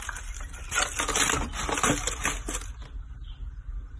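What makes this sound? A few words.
bicycle frame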